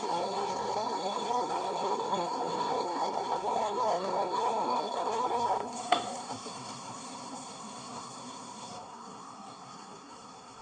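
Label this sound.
wet grinder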